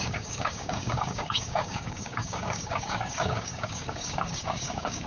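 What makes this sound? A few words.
horse hooves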